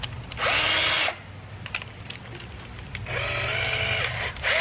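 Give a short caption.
Cordless drill run in four short trigger bursts, drilling holes through a black plastic cover panel.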